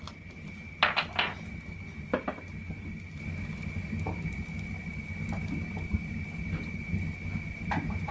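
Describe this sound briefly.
A wooden spoon stirs nopales in chile sauce in a glazed clay cazuela, scraping and knocking against the pot a few times, over the steady low sound of the stew simmering.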